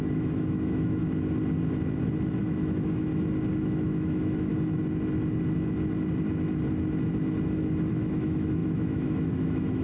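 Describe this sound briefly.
Boeing 767-300 airliner's turbofan engines and airflow heard steadily from inside the cabin in flight: a constant drone with a low hum and a thin high whine.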